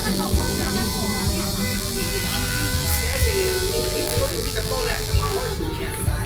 No., Guānhǎi Blvd, Bali District, New Taipei City - Sunday afternoon
Sound of holiday and leisure tourists and residents, Binaural recordings
New Taipei City, Taiwan, 1 July, 16:49